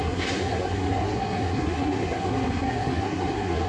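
Diesel-fired central-heating boiler burner running just after lighting: a steady low rumble with a thin steady hum above it, and a short hiss about half a second in.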